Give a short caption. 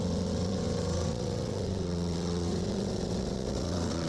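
Chevy pickup truck's engine held at high revs during a burnout.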